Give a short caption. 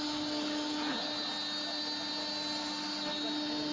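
1325 CNC router's spindle running with a steady high whine while its router bit cuts through a clear acrylic sheet. The cutting hiss over it changes a few times as the bit moves along its path.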